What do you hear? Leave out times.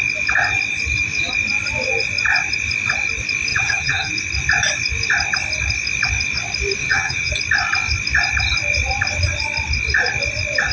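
Night chorus of frogs calling in short, repeated croaks over the steady high trill of crickets.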